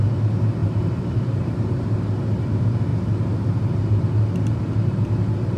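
Steady, loud industrial machinery drone with a strong constant low hum, and a couple of faint ticks near the end.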